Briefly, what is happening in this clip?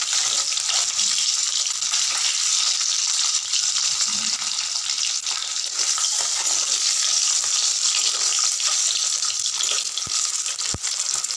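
Boiled eggs frying in hot oil in a metal wok, a steady sizzle. Now and then there are short knocks and scrapes as the metal spatula turns the eggs against the pan.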